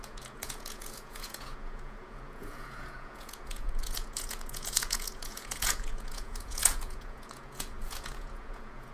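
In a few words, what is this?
card pack wrapper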